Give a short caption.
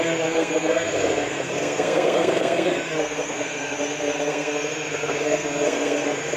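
The brushless motors and propellers of a 10-inch freestyle FPV quadcopter whining in flight, the pitch shifting with throttle.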